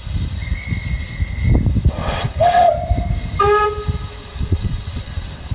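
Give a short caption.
Steam locomotive No. 51456, an ex-Lancashire & Yorkshire 0-6-0 saddle tank, at the platform.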